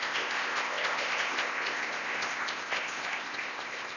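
Audience applauding, many hands clapping, the applause gradually dying down.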